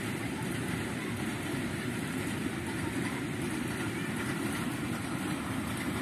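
Container freight train's wagons rolling past, a steady, loud noise of wheels running on the rails.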